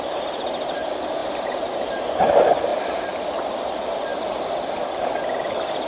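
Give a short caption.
Night bush ambience: a steady hiss of insects.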